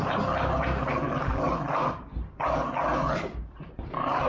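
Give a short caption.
Small dog growling and snarling in rough play-biting, in a string of short noisy bursts with brief pauses.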